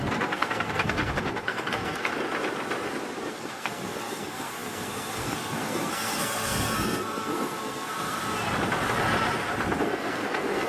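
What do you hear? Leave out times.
Caterpillar 963C track loader driving with a loaded bucket: the diesel engine running under load with the steel tracks clattering continuously.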